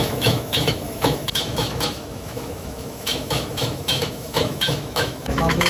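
Metal spatula and ladle clanking and scraping against a wok as noodles are tossed, in irregular quick strikes, over a steady sizzling hiss.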